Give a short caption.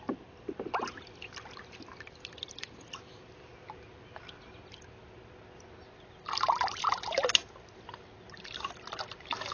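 Hands splashing and swishing water in a small pool while handling plastic toys, with drips and a few light taps on plastic.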